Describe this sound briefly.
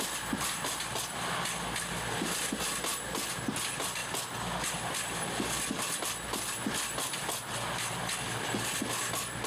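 Two coupled Class 222 Meridian diesel multiple units running past close by along the platform: a steady rumble of underfloor diesel engines and rolling wheels, with a frequent irregular clatter of wheels over rail joints.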